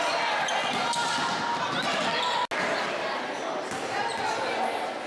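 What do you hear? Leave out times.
Basketball game sounds echoing in a gymnasium: spectators' voices calling and shouting over one another throughout, with a basketball bouncing on the hardwood floor.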